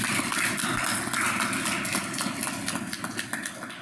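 Audience applauding with many irregular claps, dying away steadily and ending at the close.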